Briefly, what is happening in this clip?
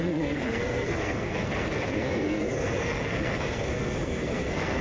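2001 Honda CR250's two-stroke single-cylinder engine being ridden hard, its pitch rising and falling again and again as the throttle is opened and closed.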